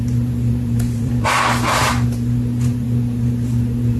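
A person's two short, audible breaths out, like a quick sigh, about one and a half seconds in, over a steady low hum.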